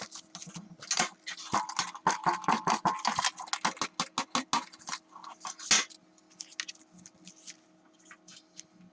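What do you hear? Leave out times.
Clear plastic packaging of a CD carry case being handled and opened: crinkling and tearing in irregular bursts, with scattered sharp clicks and taps.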